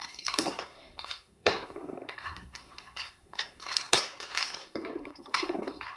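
Red plastic toy screwdriver working the screws out of a plastic take-apart toy car and the parts being handled: irregular plastic clicks, creaks and scrapes.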